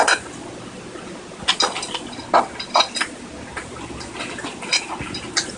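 Egyptian Mau cats crunching dry kibble: a scatter of short, sharp, irregular clicks with quiet gaps between them.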